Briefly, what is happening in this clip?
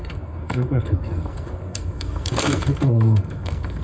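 A Dyson V10 cordless vacuum's clear dust bin being emptied into a plastic bag.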